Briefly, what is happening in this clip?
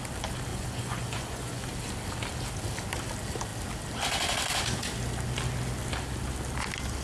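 Airsoft electric guns firing full-auto bursts of rapid clicking shots.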